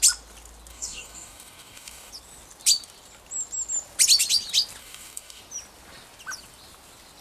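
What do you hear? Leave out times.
Small garden birds at a seed-covered bird table: scattered short high chirps and calls mixed with sharp ticks, with a few brief flurries, likely wingbeats, as birds come and go.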